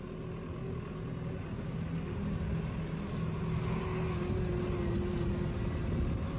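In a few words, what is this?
skid-steer loader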